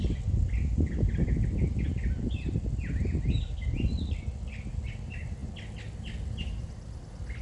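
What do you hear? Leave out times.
Songbirds chirping and calling, with many short high chirps and quick downward-sweeping notes.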